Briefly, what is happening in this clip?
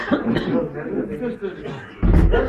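Men's voices talking and murmuring.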